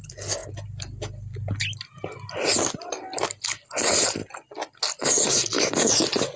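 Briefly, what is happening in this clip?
Close-miked mouth sounds of someone eating rice, mashed bharta and greens by hand: continuous wet chewing with small crunches, smacks and clicks.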